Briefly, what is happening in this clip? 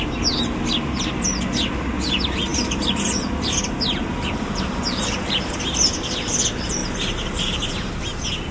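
Small songbirds chirping in a quick, continuous stream of short, high, falling notes, several birds at once. Under them is a steady low city rumble.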